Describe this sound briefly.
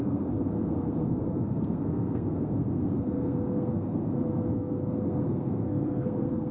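Steady cabin noise of an Airbus A320neo in flight, heard from a window seat over the wing: an even rush of airflow and engine sound from its Pratt & Whitney PW1100G geared turbofans, with a faint steady hum running through it.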